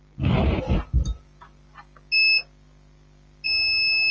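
Multimeter continuity beeper sounding as its probes are touched across a 0.63-ohm jumper resistor used in place of a fuse. A short beep comes about two and a half seconds in, then a steady high beep from nearly four seconds in, showing a closed, near-zero-ohm path. Some rustling and clicking of probe handling comes in the first second.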